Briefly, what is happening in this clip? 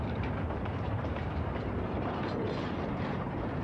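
Freight train wagons rolling past close by: a steady rumble of wheels on the rails with some clattering.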